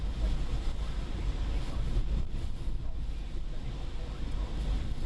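Hurricane Jeanne's back eyewall: strong hurricane wind gusting and buffeting the microphone with a heavy low rumble, rising and falling from gust to gust.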